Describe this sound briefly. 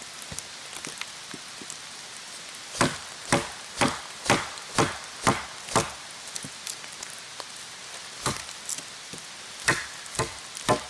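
A wooden baton knocking on the spine of a Solognac Sika 130 Grip bushcraft knife, driving the blade across the grain of a log. The knocks come in quick runs of three to eight.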